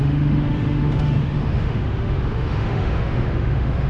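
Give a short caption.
Steady low engine drone of a motorcycle riding slowly through street traffic.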